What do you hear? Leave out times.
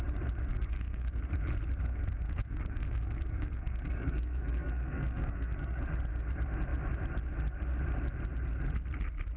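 Wind buffeting the action camera's microphone during a fast road-bike descent: a loud, steady low rumble.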